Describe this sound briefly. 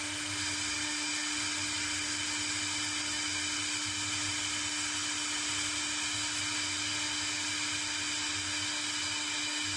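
Twin 4.5 kW air-cooled spindles of a double-head CNC router running at speed while engraving, with the hiss of the cutters in the workpiece under a steady high whine.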